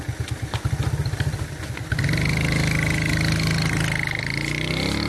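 Small single-cylinder engine of a Docker C50 step-through moped idling with even putts. About two seconds in it is revved up and held as the bike pulls away carrying two riders, giving a steady, louder engine note with a whine on top. The sound cuts out for an instant near the end.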